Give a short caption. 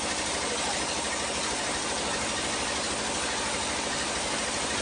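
Sawmill band saw running and its blade ripping lengthwise through a dry, long-felled log as it is pushed through the cut.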